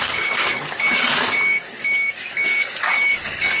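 Handheld radiation meters in alarm mode, sounding short high beeps about twice a second against brief rustling. The alarms signal a high gamma dose rate, about one millisievert per hour, from heavily contaminated clothing.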